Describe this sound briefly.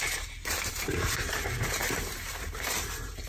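Paper banknotes rustling and crinkling in short, scattered bursts as a stack of bills is handled and leafed through by hand.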